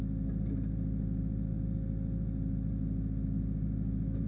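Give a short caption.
Case backhoe loader's diesel engine running steadily as the backhoe digs, with a few sharp clanks scattered through.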